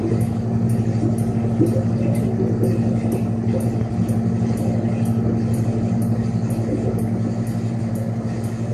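Reef aquarium equipment humming steadily, a low electrical hum like that of running pumps, with a faint high ticking repeating about two and a half times a second.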